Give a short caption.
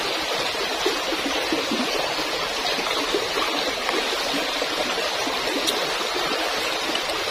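Shallow stream running over rocks, a steady, even rush of water, with a couple of faint clicks.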